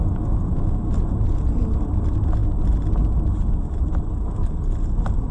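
A car driving, heard as a steady low rumble of engine and road noise, with a few faint ticks.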